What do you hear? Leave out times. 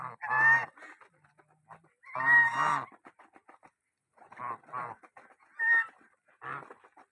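Domestic geese honking in short, irregular bursts of calls while feeding together from a bowl of grain, with brief lulls between.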